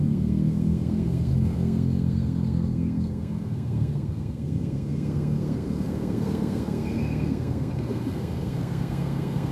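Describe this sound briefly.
Steady low rumble of beach ambience: small waves washing in, with wind buffeting the microphone.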